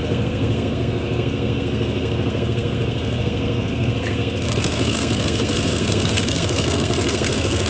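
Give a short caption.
Brastemp Mondial top-loading washing machine running its spin-rinse, with a steady motor and drum hum and a thin high whine throughout.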